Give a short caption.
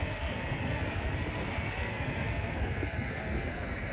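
Wind buffeting the microphone: a steady rushing noise that rises and falls in gusts, with a heavy low rumble.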